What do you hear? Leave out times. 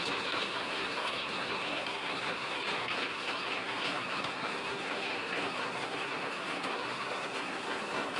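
Steady rain pattering, with many scattered sharper drops.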